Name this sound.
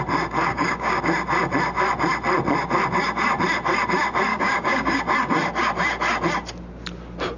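hand saw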